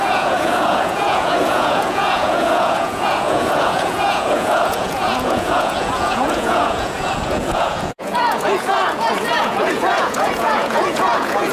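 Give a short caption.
A large group of men shouting the rhythmic running call of the Hakata Gion Yamakasa float bearers, "oisa", over a crowd.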